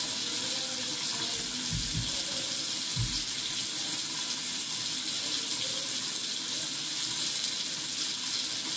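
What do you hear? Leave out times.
Steady rushing hiss of running water at an even level, with a few faint low thumps.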